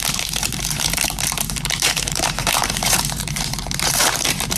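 Crinkling and tearing of a baseball card pack's wrapper as the pack is torn open and handled: a dense, irregular crackle with a few louder crackles.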